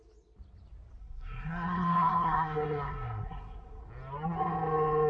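Red deer stag roaring in the rut: two long, deep bellowing roars, the first starting about a second in and dropping in pitch as it fades, the second starting near the end.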